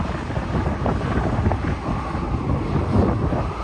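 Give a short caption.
Jet engines of a Boeing 737-800 on its landing rollout, a faint whine under heavy wind buffeting on the microphone, which is the loudest sound.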